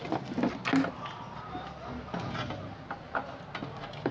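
Scattered light clicks and knocks, with one louder sharp knock about a second in.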